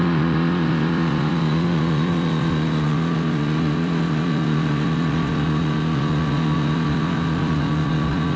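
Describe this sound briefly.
Oliver 1950 tractor's Detroit Diesel two-stroke engine running steadily under load at a constant working speed.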